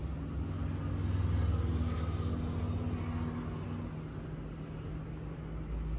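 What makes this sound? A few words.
traffic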